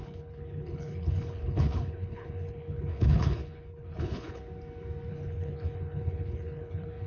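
Cabin noise of a Boeing 787 taxiing: a steady low rumble with a constant whine, and a few short, louder thuds about one and a half, three, and four seconds in.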